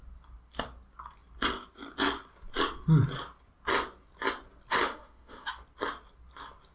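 Chewing a mouthful of Cadbury's Crunchie's honeycomb centre under milk chocolate: crisp, sharp crunches about twice a second, starting about half a second in.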